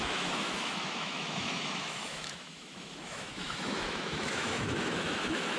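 Small surf breaking and washing up a sand beach, with wind buffeting the microphone. The wash eases briefly about halfway through, then builds again.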